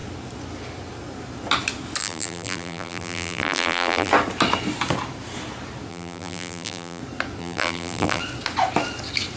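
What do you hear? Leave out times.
Scattered light clicks and taps of hands and small parts working on a MacBook Pro's opened aluminium case.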